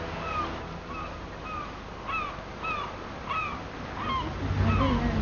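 Birds calling over and over, faint short honking calls about twice a second.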